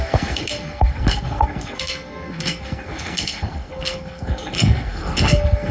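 Electric baby cradle swing rocking: faint ticks and clicks, with a few brief squeaks. Two sharp ticks come a little over half a second in and just under one and a half seconds in.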